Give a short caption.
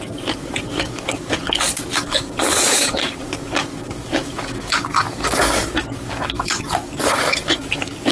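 Close-miked chewing and slurping of spicy stir-fried squid and udon noodles: a steady run of small wet mouth clicks, broken by several louder slurps.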